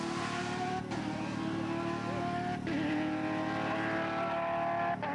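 Porsche 997 GT3 rally car's flat-six engine accelerating hard away. The revs climb in each gear and are cut by three quick upshifts, about one, three and five seconds in.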